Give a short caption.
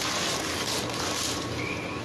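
Newspaper and thin plastic wrapping crinkling and rustling as it is torn off by hand, in irregular crackles.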